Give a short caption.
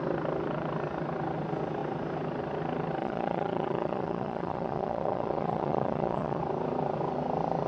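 Jet engines of a taxiing Boeing 787-9 running steadily at low power.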